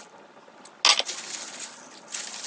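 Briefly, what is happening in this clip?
A few short clinks of kitchenware.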